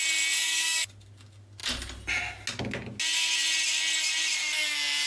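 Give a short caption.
Flexible-shaft rotary tool running at high speed with a steady whine, grinding at a small aluminium hose coupling. The whine stops and starts several times.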